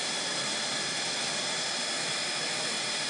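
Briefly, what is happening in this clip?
Mitsubishi F-2 fighter's single F110-GE-129 turbofan running on the ground during an engine run-up: a loud, steady rush with a high whine over it.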